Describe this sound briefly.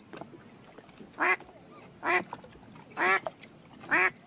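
A bird calls over and over.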